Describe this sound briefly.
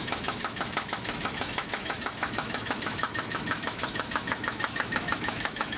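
Rotary cap compression molding machine running at a steady speed, giving a fast, even mechanical clatter as its ring of molds turns and presses plastic bottle caps.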